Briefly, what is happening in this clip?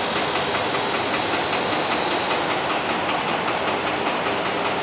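Railway maintenance wagons of a freight train rolling past, wheels clattering steadily on the track.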